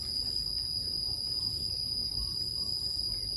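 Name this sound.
rooster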